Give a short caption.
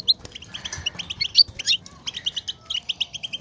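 European goldfinch calling: rapid, continuous twittering chirps. These are the goldfinch's contact calls ('bitbita'), used to stimulate caged males to sing.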